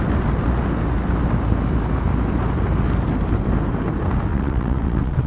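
Steady rush of wind buffeting the microphone together with the engine and tyre noise of a moving pickup truck, heard from its open bed.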